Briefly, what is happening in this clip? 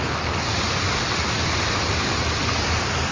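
Steady rush of water pouring through a spillway and over rocks in the creek below it.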